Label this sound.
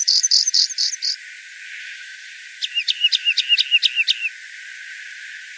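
rock wren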